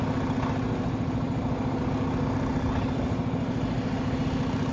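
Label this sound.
diesel engine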